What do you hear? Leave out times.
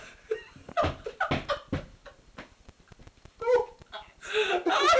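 A small group of men laughing in loud bursts.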